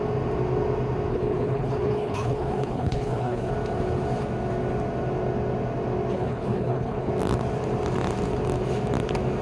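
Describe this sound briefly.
Steady low electrical hum of a switched-on UV and anion sterilizing storage cabinet.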